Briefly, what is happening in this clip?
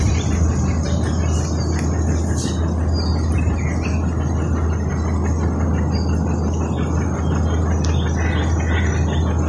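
Birds chirping and calling over a steady, high cricket trill.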